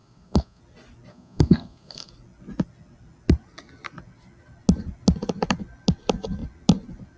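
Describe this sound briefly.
Sharp, irregularly spaced clicks and taps of a stylus tip striking a tablet screen during handwriting, about two dozen in all.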